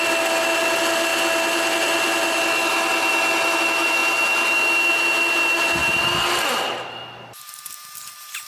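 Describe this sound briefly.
Electric sectional drain-cleaning machine spinning its cable in a clogged drain stack: a few short bursts.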